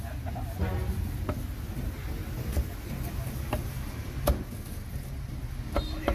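Meat cleaver chopping roast duck on a round wooden chopping block: scattered sharp chops that come faster near the end, over a steady low background rumble.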